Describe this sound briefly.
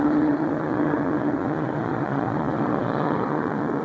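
Chicago & North Western GP15 diesel locomotive idling: a steady engine drone with a humming tone.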